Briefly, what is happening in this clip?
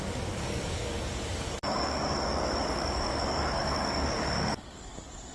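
Outdoor background noise.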